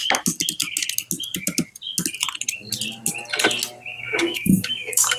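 Computer keyboard typing: quick, irregular key clicks, faint over a video-call microphone.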